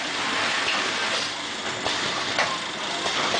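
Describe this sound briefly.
Automatic carton packing machine running with a steady hum of several held tones.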